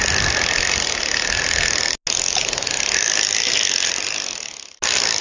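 Spinning reel being cranked, a faint steady whirr of its gears as line is retrieved. The sound drops out briefly about one and a half seconds in and fades away near the end.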